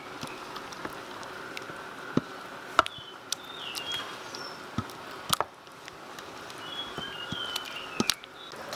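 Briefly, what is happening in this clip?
Small birds chirping in short, falling calls, with a faint steady whine beneath. A few sharp knocks, the loudest sounds, come from a utensil striking a steel mixing bowl as mashed pumpkin and coconut milk are stirred.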